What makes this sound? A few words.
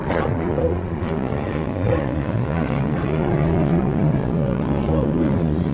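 dog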